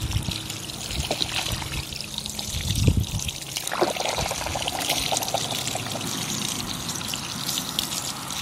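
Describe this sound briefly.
Water from a garden hose splashing over plastic bumper trim pieces as they are rinsed.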